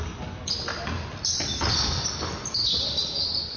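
Basketball bouncing on a gym floor during play, several sharp bounces a second or so apart, with short high-pitched squeaks and people's voices around them.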